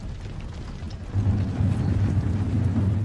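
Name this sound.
soundtrack rumble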